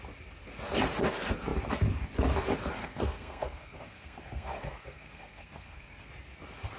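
Cotton patchwork fabric and a quilted lining rustling and swishing in short irregular bursts as a sewn pouch is handled and turned right side out.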